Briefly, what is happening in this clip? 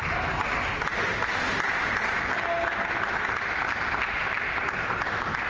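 Spectators applauding steadily, a dense clatter of many hands clapping after a point in a table tennis match.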